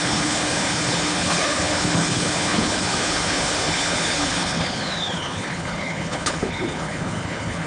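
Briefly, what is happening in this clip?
Four-spindle wood CNC router running and cutting board: a steady whine and machining noise.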